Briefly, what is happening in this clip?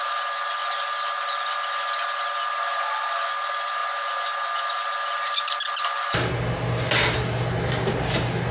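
Weighted pull-ups on a doorway pull-up bar: scattered short knocks and breaths from the lifter, the bar and the dip belt's hanging weight.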